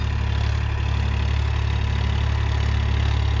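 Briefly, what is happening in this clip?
Swaraj 963 FE tractor's three-cylinder diesel engine running steadily under load while it pulls a disc harrow, held below 1500 rpm.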